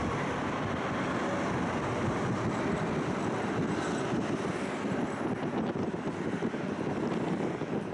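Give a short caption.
Tram running noise heard from inside the car.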